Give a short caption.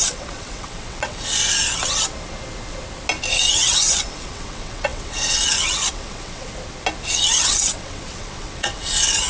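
Wusthof chef's knife being drawn across a wet 1000-grit Kramer by Zwilling glass whetstone in single sharpening strokes.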